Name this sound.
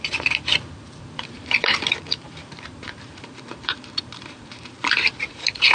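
packet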